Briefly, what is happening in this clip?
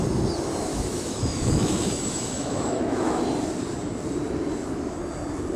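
Electric motor and propeller of a Yak 54 3D EPP foam RC airplane giving a thin whine whose pitch wavers up and down with the throttle, under a louder low rush of wind noise on the microphone.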